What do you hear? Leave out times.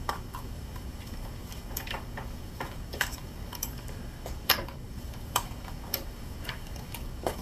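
Irregular sharp clicks and taps as a Bosch front-plate distributor is worked by hand into its seat on a Ford Model T engine's front timing cover, with quiet gaps between the knocks.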